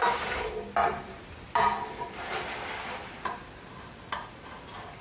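Serving spoon knocking and scraping against the inside of a cooking pot while sauce is scooped out. There are a few sharp knocks, the loudest about two seconds in, then fainter and sparser ones.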